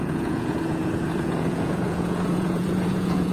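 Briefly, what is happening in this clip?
Heavy MAN truck's diesel engine running under load while pulling a trailer carrying a concrete girder through mud.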